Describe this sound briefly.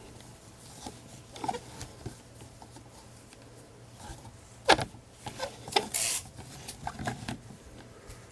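Handling noise from gloved hands moving an antique doll: on and off, cotton gloves rustle against its lace dress, with sharp clicks and knocks as its jointed arms and legs are moved.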